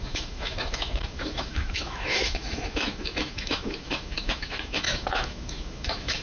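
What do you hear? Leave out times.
A person chewing and biting food close to the microphone, faint, with many small crunches and wet mouth clicks.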